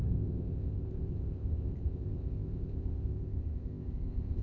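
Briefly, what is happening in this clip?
Airliner's jet engines running, heard from inside the cabin as the plane rolls along the runway.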